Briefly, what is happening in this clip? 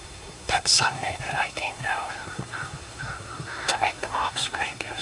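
Whispered speech in short, hushed stretches, with a few sharp clicks in between.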